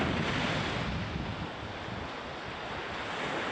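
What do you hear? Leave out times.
Seaside wind and water.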